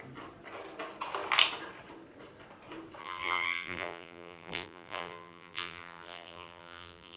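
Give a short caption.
Close-up eating sounds: chewing and mouth noises with scattered clicks and crunches as McDonald's fries and a crispy chicken burger are eaten, with napkin rustle.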